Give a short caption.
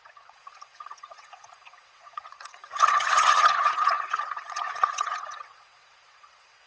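Scuba diver's exhaled breath bubbling out of the regulator, heard underwater through the camera housing.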